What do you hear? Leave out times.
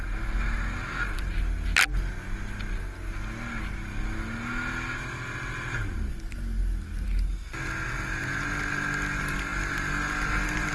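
Ski-Doo MXZ Renegade snowmobile's 1200 4-TEC four-stroke engine under throttle in deep powder, its pitch rising and falling as the rider works the throttle.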